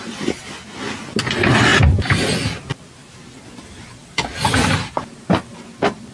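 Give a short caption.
Clothes being handled in a dresser drawer: fabric rustling with scattered knocks and clicks of the drawer.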